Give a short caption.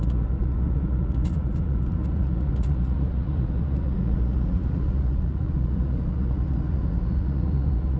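Car driving along a city road, heard from inside the cabin: a steady low rumble of road and engine noise, with a few brief clicks scattered through it.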